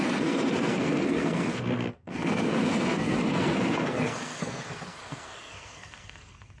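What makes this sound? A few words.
hole saw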